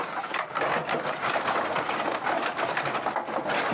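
Sheep hooves clattering on a bamboo-slat pen floor as the flock shuffles and crowds together: a dense, rapid run of clicks and knocks.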